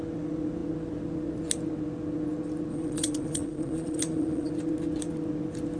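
Kitchen scissors snipping skin and fat off raw chicken thighs: a few faint, sharp snips, the clearest about one and a half seconds in and three more between two and a half and four seconds in, over a steady low hum.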